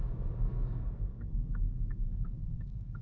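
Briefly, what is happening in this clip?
Cabin sound of a Hyundai i30 Fastback N-Line with its 1.4 T-GDi turbocharged four-cylinder petrol engine. Steady road and tyre noise at about 90 km/h eases as the car slows to village speed.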